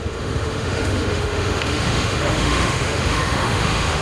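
Scooter engine running close by, a low steady rumble.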